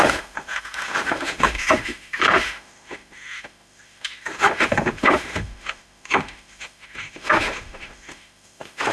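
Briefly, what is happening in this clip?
Bamboo clattering and knocking as split bamboo halves and whole bamboo poles are set down and laid in a row on a wooden frame: a string of separate knocks and rattles.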